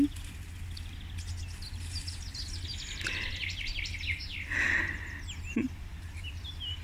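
Birds chirping and calling in quiet outdoor ambience over a low steady rumble, with a single short knock about five and a half seconds in.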